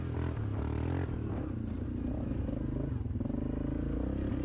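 Yamaha Grizzly 700 ATV's single-cylinder engine running under throttle as the quad rides across rough ground, its pitch rising and falling as the throttle opens and closes.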